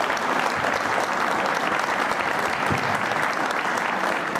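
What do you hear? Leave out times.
Audience applauding.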